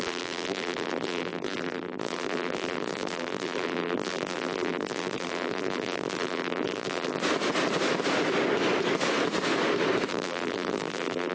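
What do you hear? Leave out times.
Cake fireworks display firing a dense, continuous barrage of rapid bangs.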